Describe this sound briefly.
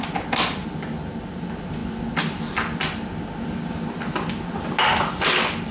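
Short rustling and clattering handling noises as flour is poured from a bag and worked through a sifter into a mixing bowl.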